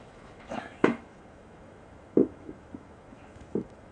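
Handling noises from a heavy statue bust being held and positioned over its base peg: a few short knocks and bumps, the loudest about a second in.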